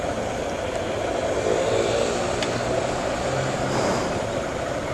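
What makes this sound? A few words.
motorcycle engine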